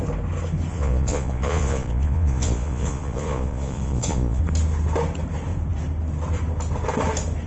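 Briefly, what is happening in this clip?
A dog nosing and pushing a plastic bottle treat toy with kibble inside across a hard floor: irregular clicks, knocks and rattles.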